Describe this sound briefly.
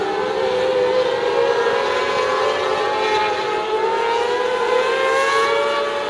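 Several mini sprint race cars racing round the track, their engines rising and falling in pitch in overlapping waves as they speed up and slow down on each lap.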